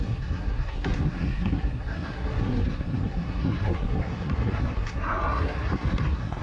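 Wind buffeting the microphone of a helmet camera on a mountain bike descending at speed, over tyres running on a dirt trail and the bike knocking and rattling over bumps.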